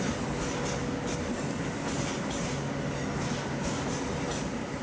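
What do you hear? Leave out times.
Freight train wagons rolling past at steady speed: a continuous rail rumble with wheels clicking over rail joints and a steady thin tone running under it.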